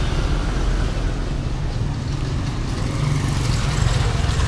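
Street traffic passing close by: a pickup truck and motorcycles driving over cobblestones, giving a steady low rumble of engines and tyres that swells slightly as a motorcycle goes past near the end.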